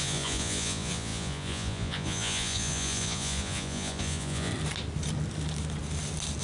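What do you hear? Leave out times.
Dandruff flakes of seborrheic dermatitis being scratched and lifted off the scalp: stretches of dry scraping broken by sharp clicks.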